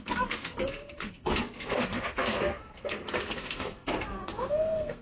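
Rapid clattering and knocking of handled objects, with several short high-pitched calls that rise and fall in pitch.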